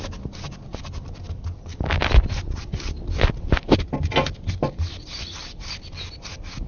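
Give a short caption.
Hands rolling a lump of fekkas dough into a log on a marble countertop: a soft, steady rubbing made of many faint ticks.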